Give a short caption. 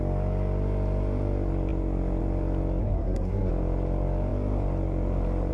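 2021 Polaris 570's single-cylinder engine running steadily under load, its pitch rising and falling a little with the throttle.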